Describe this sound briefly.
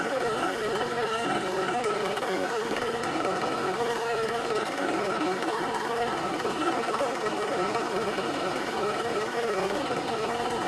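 8mm film projector running: a steady mechanical whir with a fast, even clatter that does not change.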